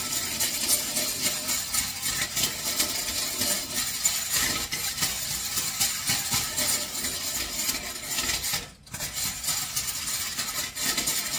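Hand-cranked rotary egg beater running fast, its gears whirring and its metal beaters clattering against a ceramic mixing bowl as it beats egg and buttermilk. The cranking stops briefly about eight and a half seconds in, then starts again.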